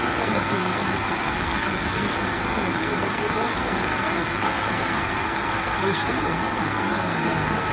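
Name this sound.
engine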